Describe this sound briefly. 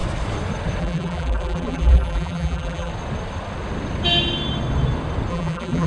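City street traffic rumbling steadily from a moving bicycle.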